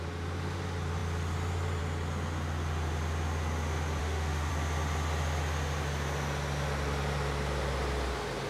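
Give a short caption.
Caterpillar 772 off-highway dump truck's diesel engine running as the truck drives up, growing louder as it comes close, its low note stepping to new pitches several times.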